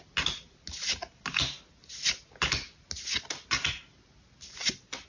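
A stack of Yu-Gi-Oh! trading cards being flipped through by hand, with soft swishes and flicks as each card slides against the next, about a dozen at an uneven pace.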